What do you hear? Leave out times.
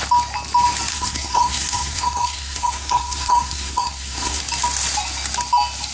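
Sheep bells clinking irregularly as a flock grazes in dry, ripe wheat, over a steady crackle and rustle of wheat stalks being pulled and chewed.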